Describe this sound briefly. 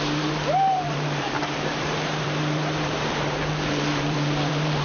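Boat outboard motor running steadily under way through choppy inlet water.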